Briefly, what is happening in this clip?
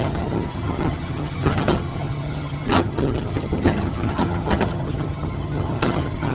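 CNG engine of a Mack LEU garbage truck running while the hydraulic tipper on its carry can lifts and dumps a trash cart, with repeated clanks and rattles of the cart and falling trash. The engine note rises while the tipper works.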